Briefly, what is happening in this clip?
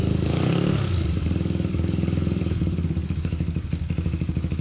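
A 1971 Honda SL70's small single-cylinder four-stroke engine running.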